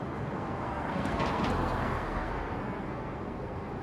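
A car passing along a street: its tyre and road noise swells to a peak about two seconds in, then fades away.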